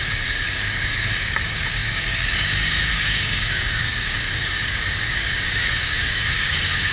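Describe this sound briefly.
Road riding noise on a motorcycle-mounted camera in city traffic: a steady hiss of wind and road noise over a low engine rumble.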